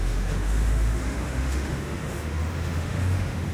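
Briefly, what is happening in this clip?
Street traffic noise.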